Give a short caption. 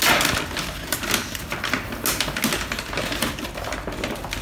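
Gift wrapping paper crinkling and tearing as a wrapped box is unwrapped by hand. A few separate clicks come first.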